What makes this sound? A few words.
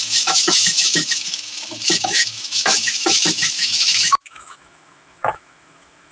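frying rice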